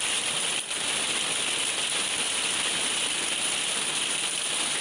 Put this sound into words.
Soundscapes > Nature
rain on plastic roof
Sounds of the rain hitting the plastic roof in my garden.